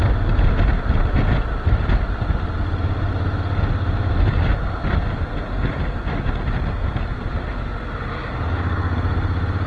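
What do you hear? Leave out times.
Wind buffeting the microphone of a motorcycle under way, over the low steady hum of a Honda NC750X's engine and road noise.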